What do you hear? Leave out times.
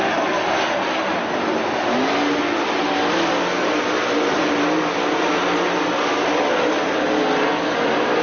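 Several dirt late model race cars' V8 engines running hard as the field laps a dirt oval, loud and continuous with no letup.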